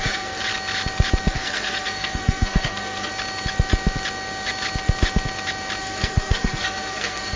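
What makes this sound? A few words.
intercom noise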